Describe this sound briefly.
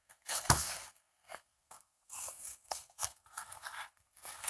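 Shrink-wrapped vinyl LP jacket being handled, its plastic wrap crinkling and rustling in several short bursts.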